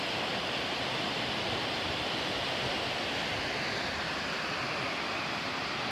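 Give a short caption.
Water released through an open sluice gate surging into a canal, a steady rushing of turbulent white water.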